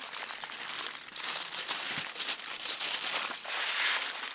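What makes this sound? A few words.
aluminium foil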